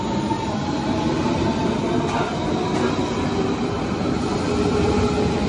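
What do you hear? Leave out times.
Berlin S-Bahn electric train pulling away and running past.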